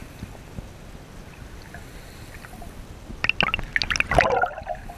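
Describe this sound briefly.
Seawater heard by a camera just below the surface.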